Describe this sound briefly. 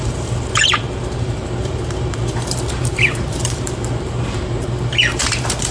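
Budgerigars in an aviary giving a few short, sparse chirps over a steady low hum.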